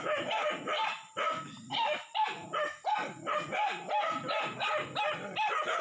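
Dogs barking rapidly and without let-up, a stream of short high barks at about five a second, as they bay at a cornered monitor lizard.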